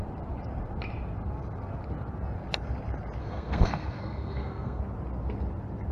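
Steady low rumble of wind on the microphone, with a few small clicks and one louder knock about four seconds in from handling a baitcasting rod and reel.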